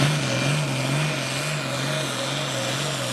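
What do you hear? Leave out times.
International Harvester 1066 farm tractor's turbocharged six-cylinder diesel running flat out under load pulling a sled.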